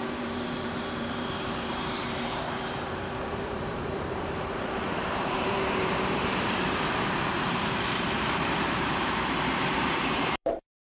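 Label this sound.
truck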